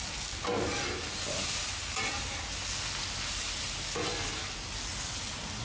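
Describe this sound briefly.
Italian sausages and onions sizzling on a Blackstone flat-top griddle, with a steady frying hiss.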